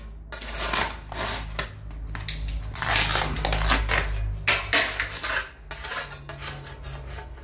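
A metal putty knife scraping a loose, peeling white coating off a painted wall in several rough strokes of uneven length, the layer tearing and flaking away as it goes.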